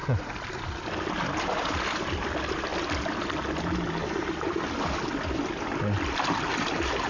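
Canal water splashing and sloshing without a break as people wade and grope by hand in the water for fish.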